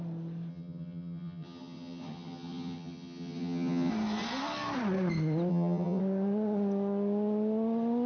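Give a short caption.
Rally cars racing past on a gravel stage, engines revving hard with the pitch swooping through gear changes.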